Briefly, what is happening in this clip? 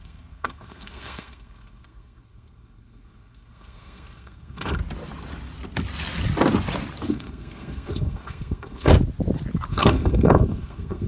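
Handling noise of someone moving about inside a car cabin: a single click.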